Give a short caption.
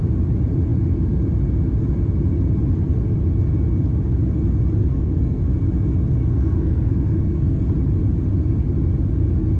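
Boeing 767-300ER jet heard from inside the cabin over the wing while taxiing: a steady, loud low rumble from the engines and the aircraft rolling on the ground, with a faint, steady high engine whine above it.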